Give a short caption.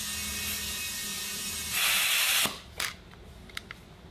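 Compressed air hissing steadily.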